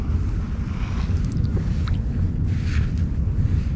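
Steady low wind rumble on the microphone over quiet water around a kayak, with a soft splash of water about three seconds in as a plaice is slipped back into the sea by hand.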